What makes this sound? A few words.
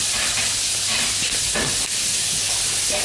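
hiss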